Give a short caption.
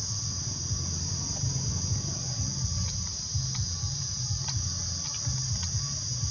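Steady high-pitched drone of an insect chorus, its pitch stepping slightly a few times, over a low rumble.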